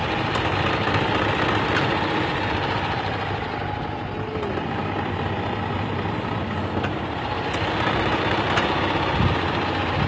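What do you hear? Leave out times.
Newly repaired golf cart driving along a road on a test run: steady motor and road noise, with a few sharp knocks or rattles along the way.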